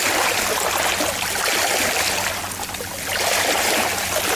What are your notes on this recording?
A late afternoon in Vatlestraumen on the outskirt of Bergen, Norway. There was next to no wind for the first time i ages, so I ran out to do some recording of a narrow fjord. Vatlestraumen is a busy route in and out of Bergen harbor, so you can hear both smaller crafts, and bigger ships in this relatively short recording. There is also a nearby airport, and a bridge. You can also hear some birds in the background, Recorder: Zoom H6, Mic: 2x Røde M5 MP in Wide Stereo close to the water, Normalized to -7.0 dB in post